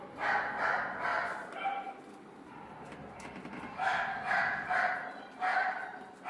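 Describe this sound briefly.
A dog barking in bouts of several quick barks, with short pauses between the bouts.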